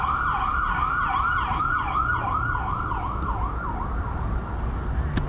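Emergency vehicle siren in a fast yelp, sweeping up and down about three times a second, fading out after about four seconds, over a steady low rumble.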